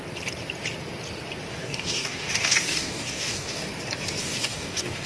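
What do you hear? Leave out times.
Wind buffeting the microphone in the open, a steady low rumble.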